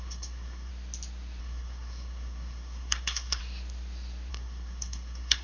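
Scattered clicks of a computer mouse and keyboard keys, some single and some in quick clusters, over a faint steady low electrical hum.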